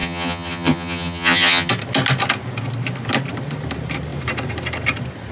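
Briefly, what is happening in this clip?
Hand screwdriver loosening the screws of a Dell OptiPlex small-form-factor desktop's CPU heatsink: irregular small clicks and light metallic rattles.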